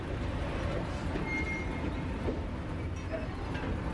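Steady low rumble of a moving passenger rail car, heard from inside the dining car, with faint clinks and murmur from the passengers.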